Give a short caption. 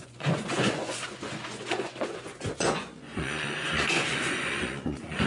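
Knocks and clatter of books being set onto a wooden bookshelf and a desk being handled.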